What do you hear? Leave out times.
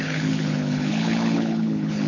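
Polaris Scrambler 850 ATV's twin-cylinder engine running at low revs.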